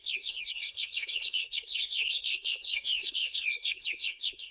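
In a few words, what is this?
bird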